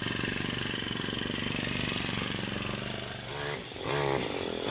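Brush cutter's small engine running steadily, heard faintly as an even drone. It drops away about three and a half seconds in.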